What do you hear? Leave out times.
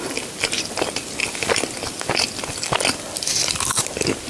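Close-miked eating of McDonald's burgers and Chicken McNuggets: a steady run of crunchy bites and wet chewing.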